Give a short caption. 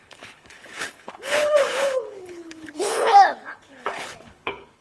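A young boy's voice making wordless sounds.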